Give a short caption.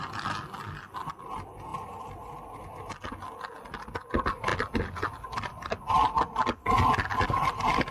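Wind rushing over a bike-mounted camera and tyre noise on asphalt while a road bike descends at speed.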